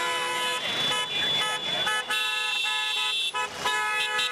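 Several car horns honking together in long, overlapping blasts, with a brief break a little past the middle before they sound again.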